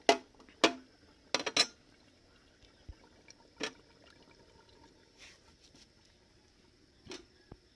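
A metal ladle tapped sharply against a plate three times about half a second apart to knock food off, then a quick run of metal clinks and one more clink a couple of seconds later as the ladle and the aluminium pan lid are handled.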